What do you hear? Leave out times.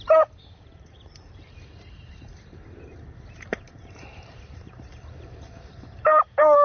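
Beagle barking in short, sharp calls, singly and in pairs.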